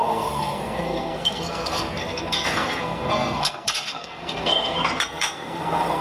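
Metal weight plates clinking and clanking, a scatter of short sharp knocks over steady background hum.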